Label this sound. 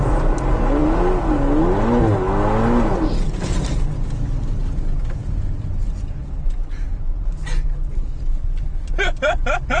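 car engine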